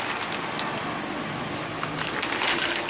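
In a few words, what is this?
plastic bag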